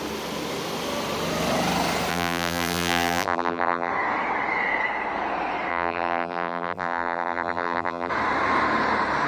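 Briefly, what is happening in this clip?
Go-kart engines running on a kart track, loud and continuous, their pitch rising and falling with the throttle.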